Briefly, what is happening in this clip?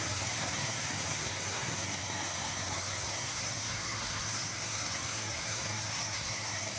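Heavy-haul semi truck's diesel engine running with a steady low hum as the rig creeps past towing a long multi-axle trailer, over a constant rushing noise.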